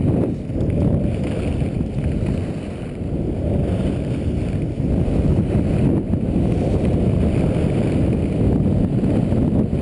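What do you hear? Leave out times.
Wind rushing over an action camera's microphone during a fast ski descent: a loud, steady low rumble that eases off briefly now and then, with a couple of short knocks.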